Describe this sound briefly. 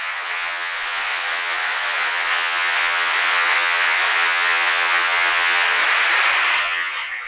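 A large crowd applauding.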